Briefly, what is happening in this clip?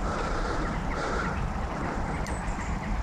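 Fixed-spool reel ticking while a hooked carp is played on a bent rod.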